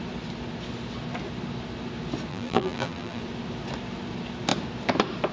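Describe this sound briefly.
Plastic clicks and knocks from a golf cart's air filter box as its lid is worked into place and pressed shut.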